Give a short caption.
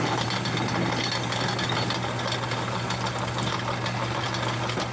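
Metal lathe running with a cutting tool in the spinning workpiece, first parting it off and later taking a facing cut, over a steady motor hum.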